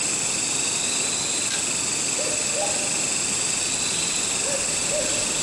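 Steady high-pitched night chorus of crickets or similar insects, several pitches held at once without a break. A few faint short calls sound lower down in the middle and near the end, and there is a single click just before one and a half seconds in.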